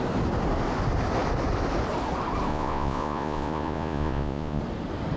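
Wind buffeting the microphone over the steady wash of sea surf against a rocky shore.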